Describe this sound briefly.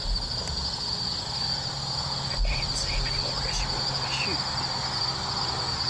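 Steady high-pitched chorus of insects chirping in an evening field, with a few dull low thumps.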